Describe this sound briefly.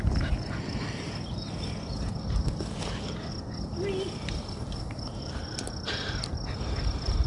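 A steady, high-pitched insect trill over a low rumble, with a few short chirps in between.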